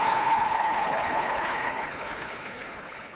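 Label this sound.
audience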